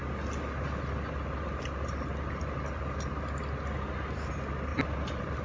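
A steady low background hum, with a few faint soft clicks and mouth sounds from a person eating with her fingers and chewing.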